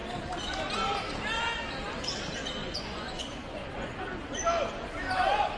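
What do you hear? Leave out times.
A basketball being dribbled on a hardwood gym floor amid the chatter and shouts of a gym crowd during live play.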